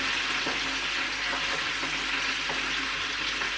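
Chicken nuggets frying, a steady sizzle.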